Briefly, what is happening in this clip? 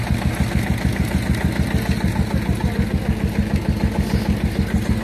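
Single-cylinder stationary engine running steadily with a rapid, even thumping beat, driving a sugarcane crusher through flat belts and pulleys.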